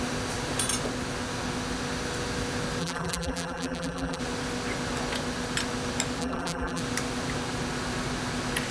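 Steady workshop machine hum with a low tone, and scattered light metal clinks as a bent steel rod is handled on a hand-bending jig clamped in a vise and lifted out, the clinks coming in a cluster near the end.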